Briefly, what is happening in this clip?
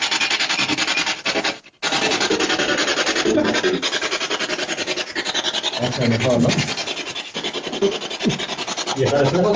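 Spirit box static: a loud hiss chopped by rapid regular clicks as the device sweeps through radio stations.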